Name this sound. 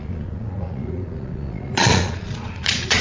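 airsoft pistol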